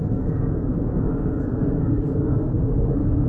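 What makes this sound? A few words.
ambient rumble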